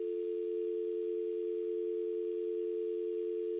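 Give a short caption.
A telephone dial tone.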